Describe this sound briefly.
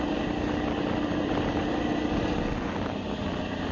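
Passenger boat's engine running with a steady drone while the boat is under way, under a constant rush of water from its wake.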